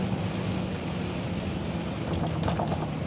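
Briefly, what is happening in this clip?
Volvo truck's diesel engine running steadily, heard from inside the cab, with rain on the windshield.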